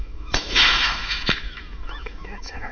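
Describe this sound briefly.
A string of short, high, falling yipping calls in quick succession.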